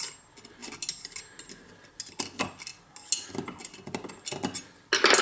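A small screwdriver's tip scraping and clicking against a metal mesh filter ring as the ring is pressed down around the tube into a bottle jack's base, with light metallic clinks. Near the end there is a louder clatter as the screwdriver is put down on the wooden bench.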